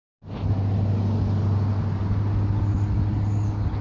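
A motor engine running steadily with a low hum, with two short faint high squeaks in the second half.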